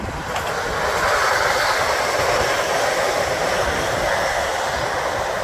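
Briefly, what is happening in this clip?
Koleje Dolnośląskie multiple-unit passenger train passing on the rails.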